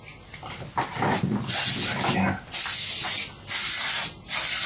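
Aerosol can of silicone high-gloss coating spraying in four short hissing bursts, each under a second, beginning a little under two seconds in, with light handling rustle before the first.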